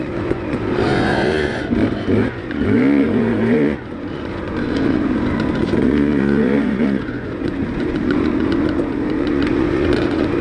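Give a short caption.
Dirt bike engine heard from on the bike, revving up and falling back over and over as the rider works the throttle and gears on the trail.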